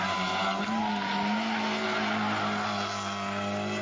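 Toyota Yaris rally car engine running hard at fairly steady revs, with tyres squealing through a tarmac corner, most clearly in the first couple of seconds.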